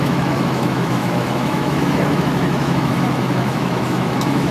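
Steady hum of idling vehicle engines mixed with street traffic noise.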